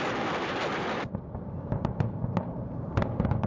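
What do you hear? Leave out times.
A rocket salvo from truck-mounted multiple rocket launchers.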